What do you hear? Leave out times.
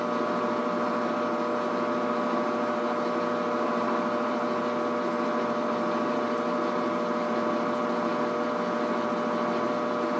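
Grizzly G0750G metal lathe running steadily while a carbide insert turns down a long steel rebar rod, a steady whine of motor and gears over the cutting noise.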